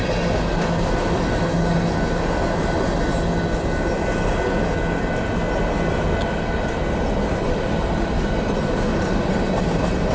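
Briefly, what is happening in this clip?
Union Pacific grain train of covered hopper cars rolling steadily past a grade crossing: a continuous rumble with the wheels clacking over the rail joints.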